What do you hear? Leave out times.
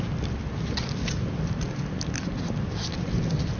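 Soft, scattered clicks and rustles of hands and a small Swiss Army knife working a trout on a leaf while cleaning it.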